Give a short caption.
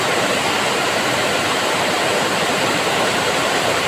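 Waterfall pouring over a rock face into a pool: a steady, unbroken rush of falling water.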